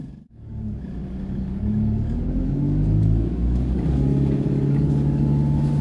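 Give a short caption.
Alexander Dennis Enviro200 Dart bus's diesel engine heard from inside the saloon.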